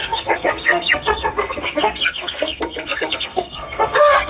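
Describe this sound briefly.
Thai game chickens clucking and young birds peeping throughout.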